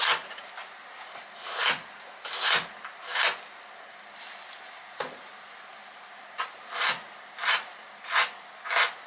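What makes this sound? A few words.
knife chopping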